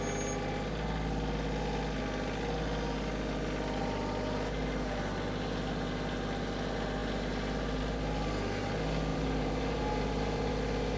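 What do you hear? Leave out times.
A compact loader tractor's engine running steadily.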